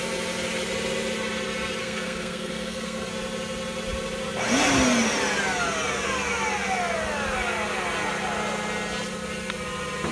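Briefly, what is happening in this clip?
Quadcopter with Turnigy brushless motors flying with a hanging payload: a steady propeller whine and hum whose pitch drifts slightly as it holds and manoeuvres.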